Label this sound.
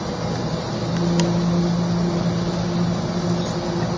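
hum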